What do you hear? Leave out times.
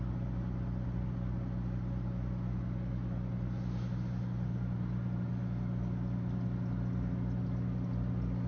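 Steady low hum of an aquarium pump running.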